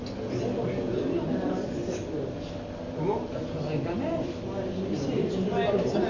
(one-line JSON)
{"title": "Seraing, Belgique - Police school", "date": "2015-11-24 08:10:00", "description": "In the police school, recording of a coffee time in a cafeteria.", "latitude": "50.61", "longitude": "5.51", "altitude": "61", "timezone": "Europe/Brussels"}